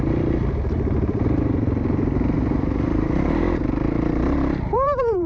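Yamaha WR450F supermoto's single-cylinder four-stroke engine running at low revs on a wavering throttle, heard close up from the rider's helmet. A person gives one short shout near the end.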